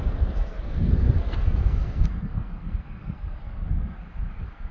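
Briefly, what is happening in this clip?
Wind buffeting the camera microphone in gusts.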